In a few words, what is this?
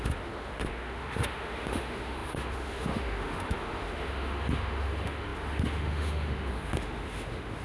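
footsteps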